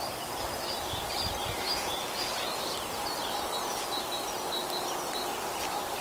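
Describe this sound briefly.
Small birds chirping and singing, with low gusts of wind buffeting the microphone and a faint steady hum coming and going beneath.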